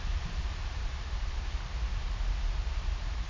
all the mornings of the ... - aug 20 2013 tuesday 06:51